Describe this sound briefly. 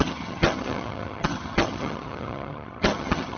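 The "Crisis" multi-shot consumer firework going off.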